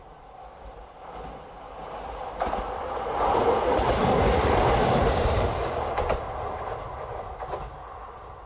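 A single-car JNR KiHa 40 diesel railcar running past, its sound building to a peak about four to five seconds in and fading away. A few sharp clacks of its wheels over rail joints stand out as it goes by.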